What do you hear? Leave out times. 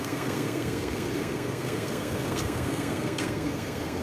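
Shallow water running steadily over a stony bed.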